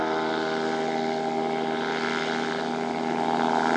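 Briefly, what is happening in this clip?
Evolution Trikes Revo weight-shift trike's Rotax engine and propeller running at power.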